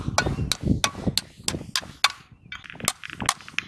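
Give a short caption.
A sickle-like knife blade tapping a snail shell to crack it.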